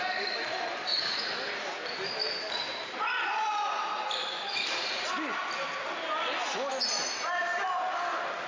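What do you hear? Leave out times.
Basketball being dribbled on a hardwood gym floor during live play, with indistinct shouting from players and spectators echoing around a large gym. Short high sneaker squeaks are scattered throughout.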